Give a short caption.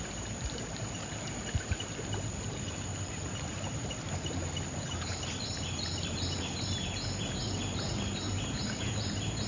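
River water flowing along the bank, heard as a low, steady rush.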